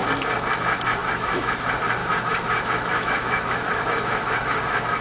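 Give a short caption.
A cat licking another cat's head while grooming it: soft, regular licking strokes over a steady background hum.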